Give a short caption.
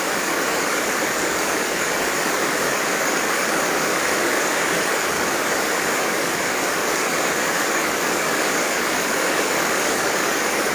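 Heavy rain pouring down as a steady, unbroken hiss.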